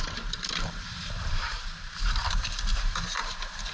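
Refuelling handling noise at a gas pump: a few sharp clicks and knocks, the loudest at the very start, over a low steady rumble.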